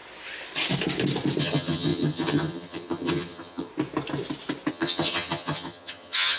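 Quick light tapping and rustling, several taps a second, as hands handle a mameshiba and its collar and leash, with one louder sharp sound about six and a half seconds in.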